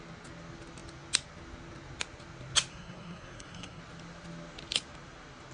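Four short, sharp clicks of a mobile phone's casing parts being handled and pressed together, the loudest near the middle.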